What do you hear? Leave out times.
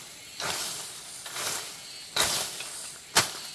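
A blade chopping through tall grass and cane-like stems.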